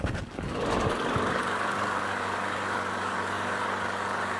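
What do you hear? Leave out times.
Briggs & Stratton Quantum single-cylinder engine on a Craftsman push mower pull-started from cold. It catches on the first pull and runs at a steady speed.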